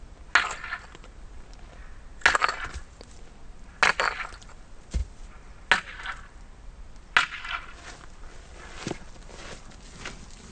Teriberka, Murmansk district, Sekretarskoe Lake, Russia - Reflections of Rocks Water Voice
Dead quiet place at the Sekretarskoe Lake near the Barents Sea. Insects attack. Unusual acoustic reflections in unusualy silent place.
Recorded with Tereza Mic System - Zoom F6